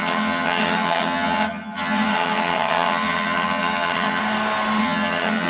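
Victoria Salmon Kings' 2009 arena goal horn sounding a long, steady, low blast, with a brief dip about one and a half seconds in.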